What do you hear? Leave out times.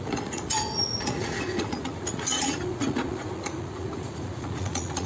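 Steel hand tools (T-handle wrenches, spanners, screwdrivers) clinking against each other and the plastic jug as they are handled and slotted into a homemade toolbox.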